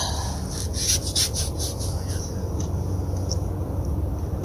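Paint being worked onto a canvas: a run of short scratchy strokes in the first couple of seconds, fainter after, over a steady low rumble.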